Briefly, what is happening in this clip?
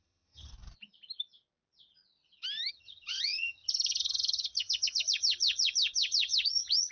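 Domestic canary singing in rapid high trills.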